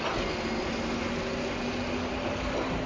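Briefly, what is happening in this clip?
Eizan Electric Railway 700 series electric railcar running on the line.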